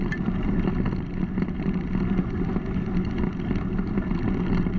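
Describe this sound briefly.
Steady, loud rumble of wind buffeting a GoPro's microphone, mixed with tyre noise from a mountain bike rolling along a dirt trail.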